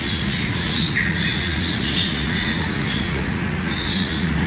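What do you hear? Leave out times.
Farrowing-barn din: a steady low hum, typical of a barn's ventilation, with short high squeaks and squeals from piglets scattered throughout.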